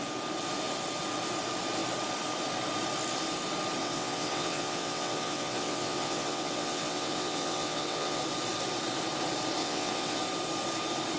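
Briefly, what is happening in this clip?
MD 500-series helicopter running on the ground, its turboshaft engine giving a steady high whine over the even rush of the turning rotor.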